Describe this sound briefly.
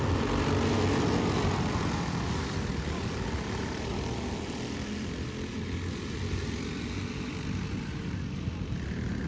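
A pack of racing karts' small engines running at full throttle as they lap.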